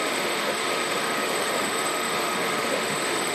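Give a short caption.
Aérospatiale SA341G Gazelle helicopter running on the ground with its rotors turning, before lift-off: its Turbomeca Astazou turboshaft gives a steady, high turbine whine over a loud, even rushing noise.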